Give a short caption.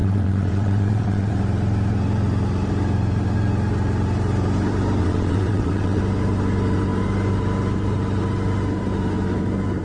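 ATV engine running steadily at low speed.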